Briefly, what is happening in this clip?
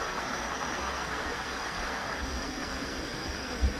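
Steady rushing noise of a flowing stream.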